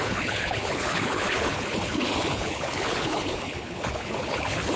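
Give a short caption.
Choppy lake water lapping and splashing, with wind buffeting the microphone in gusts.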